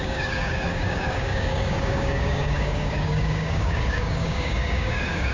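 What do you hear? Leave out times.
Go-kart at racing speed, its tyres squealing in long, wavering high notes through the corners over the kart's steady low running rumble.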